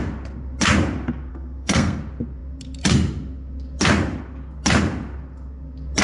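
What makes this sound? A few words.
pistol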